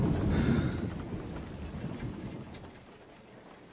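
A harsh, rumbling noise effect, loud at first and fading away steadily over about three seconds.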